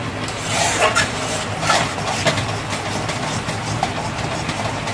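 Spoon scraping and knocking against a metal kadai while a thin yogurt gravy is stirred: a handful of short scrapes and taps roughly a second apart, over a faint low steady hum.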